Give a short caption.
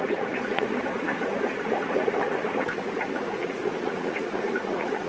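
Aquarium sponge filter bubbling steadily, air rising up its lift tube in a continuous fizzy burble with small pops.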